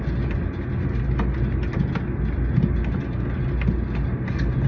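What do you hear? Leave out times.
Scattered light clicks and rattles of plastic and small metal parts being handled and fitted on a copier drum unit's frame, over a steady low hum.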